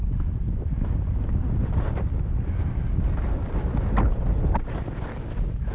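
Wind rushing and buffeting over a GoPro's microphone as a skier descends fast, with skis scraping over chopped, tracked snow in a few sharp strokes. The rush eases near the end as the skier slows.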